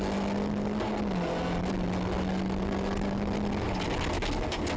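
Rally car engine running hard at steady high revs, very loud, its pitch dipping slightly about one and a half seconds in and breaking briefly near the end, with a run of sharp clicks near the end.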